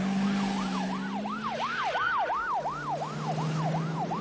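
Emergency vehicle siren in a fast yelp, rising and falling about three times a second, coming in about half a second in, over a car engine.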